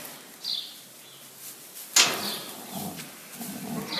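Ewe bleating while a lamb is pulled from her during lambing: one call at the start and a longer one building near the end. A single sharp knock about halfway through, and faint high chirps every second or so.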